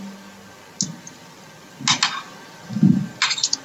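Light, scattered clicks of plastic laptop parts being handled during disassembly: one click about a second in, a quick pair just after two seconds, a soft thump near three seconds, and a short run of clicks near the end.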